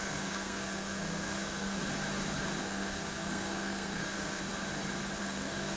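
Steady machine hum: a constant low tone over an even hiss, unchanging.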